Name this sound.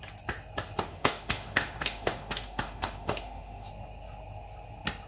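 dough handling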